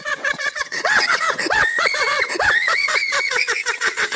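A person's loud, Joker-style cackling laugh: a long, unbroken run of quick "ha" syllables, several a second.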